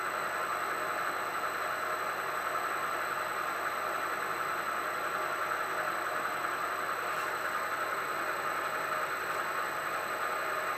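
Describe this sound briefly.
Milling-machine spindle drilling into an induction-hardened steel lathe bedway. A steady cutting noise with a constant high whine runs through it, without pause.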